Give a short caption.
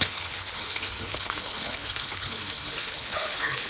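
A5 Wagyu ribeye and its rendered fat sizzling on a hot steel flat-top griddle.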